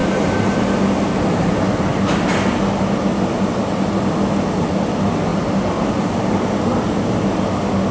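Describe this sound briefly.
Steady rumble and hum of an MTR Kwun Tong Line M-Train running away into the tunnel, mixed with the station's ventilation noise.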